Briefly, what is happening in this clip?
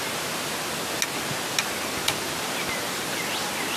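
Open-field ambience.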